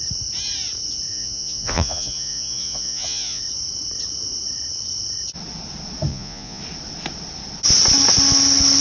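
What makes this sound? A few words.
insects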